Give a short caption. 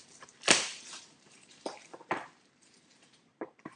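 Clear plastic shrink wrap being torn and crinkled off a trading card box, in irregular crackles and rips.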